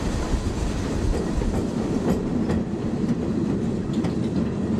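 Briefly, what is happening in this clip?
Passenger coaches running along the line, heard from an open carriage window: a steady rumble of wheels on rail with occasional sharp clicks.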